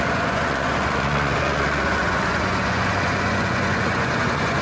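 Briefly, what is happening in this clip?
Fendt Favorit 610 LS tractor's diesel engine running steadily.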